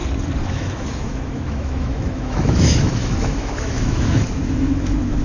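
Wind buffeting the microphone with a steady low rumble. About three seconds in there is a brief brushing noise, and a faint low hum sets in a little past halfway.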